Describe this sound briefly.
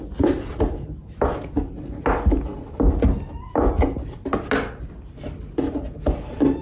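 Hands working dough on a wooden board: the dough is rolled into a log and divided into pieces.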